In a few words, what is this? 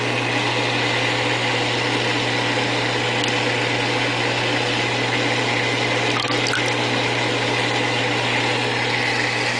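aquarium pump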